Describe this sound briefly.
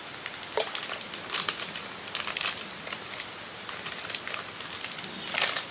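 A plastic bag of catfish bait crinkling as it is handled, in irregular short crackles and clicks.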